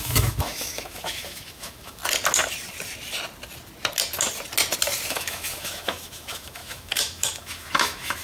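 A sliding paper trimmer's blade cuts through paper at the very start. After that comes a scatter of sharp clicks from a handheld corner rounder punch snipping the paper's corners, with paper being handled in between.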